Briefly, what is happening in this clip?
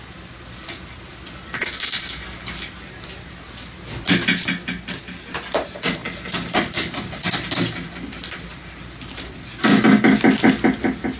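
Thick, glossy slime being kneaded, stretched and poked by hand, making clusters of sticky clicks and pops as trapped air is squeezed out.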